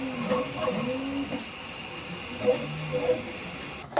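Prusa i3 MK3S 3D printer's stepper motors whirring in repeated rising and falling tones as the print head moves while printing. A sharp click near the end.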